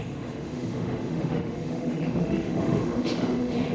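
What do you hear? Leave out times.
Seoul Metro Line 2 train, heard from inside the car while running between stations: a continuous rumble of wheels on rail under a steady hum from its Mitsubishi-based IGBT VVVF traction drive, growing slightly louder.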